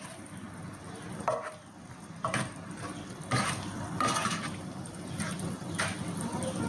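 A spatula stirring and tossing chicken, shrimp and vegetables in a square nonstick pan, with several sharp scrapes and knocks against the pan over a steady low hum.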